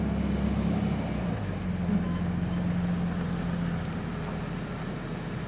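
Vehicle engine idling steadily: a low hum with a faint hiss above it, easing slightly about four seconds in.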